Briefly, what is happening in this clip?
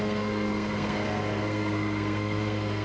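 Commercial lawn mower's engine running steadily while mowing grass, a constant drone with no change in speed.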